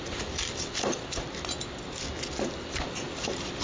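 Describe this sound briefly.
Kitchen work sounds: scattered clinks, knocks and clatters of knives, metal trays, pans and an oven rack, heard over a steady machine hum.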